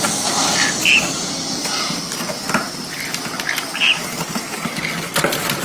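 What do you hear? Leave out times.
Green-cheeked conures scrabbling about inside a cardboard box: a running patter of small scratches and taps on the cardboard, with a few short, high chirps.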